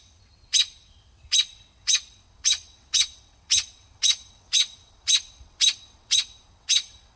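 A bird's alarm call: short, sharp chip notes repeated evenly at about two a second, a call warning of danger.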